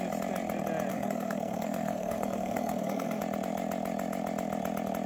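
Stihl 020AV two-stroke chainsaw idling steadily.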